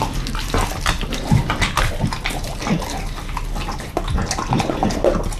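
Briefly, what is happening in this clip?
A German Shepherd mix chewing and licking raw monkfish.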